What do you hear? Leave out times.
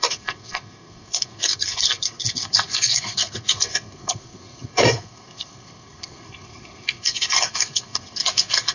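Foil Pokémon booster pack crinkling and crackling as it is handled and opened, in two spells of fine crackles.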